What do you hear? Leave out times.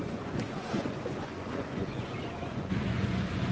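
Wind and water noise.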